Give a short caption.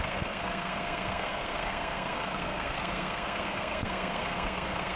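Fire-brigade engine running at a steady speed.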